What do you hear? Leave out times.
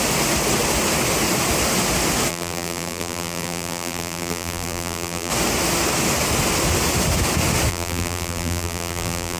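Steady outdoor rushing noise with no distinct events.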